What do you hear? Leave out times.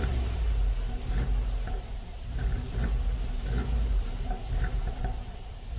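Mercedes-Benz G500 4x4²'s 4.0-litre twin-turbo V8 revved again and again through its AMG exhaust, the engine note swelling and dropping back with each blip of the throttle.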